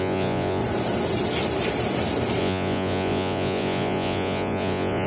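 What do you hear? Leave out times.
Water spraying from a garden hose onto a tiled floor and wall.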